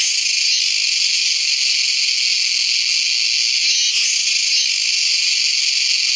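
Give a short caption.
Kuroiwa's cicada (Meimuna kuroiwae) singing.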